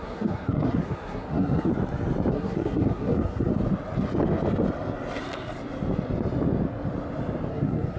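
Wind buffeting the microphone and road noise from rolling fast over asphalt, a steady rough rush, with a brief sharp hiss about five seconds in.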